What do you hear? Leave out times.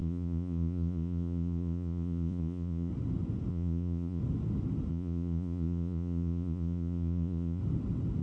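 Steady low rumble of an airliner's engines and airflow, heard from inside the passenger cabin.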